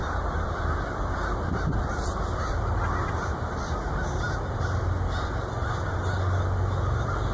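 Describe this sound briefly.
A large flock of crows flying over at dusk, cawing continuously as many overlapping calls in a steady din. A few short knocks stand out over it.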